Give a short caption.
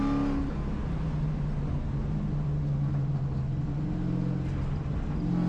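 Mustang race car engine heard from inside the cockpit at full racing pace, its pitch repeatedly climbing and dropping back at each gear change through the lap.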